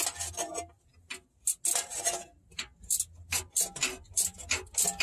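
Hand ratchet clicking in quick, irregular runs as it is worked back and forth on a fastener.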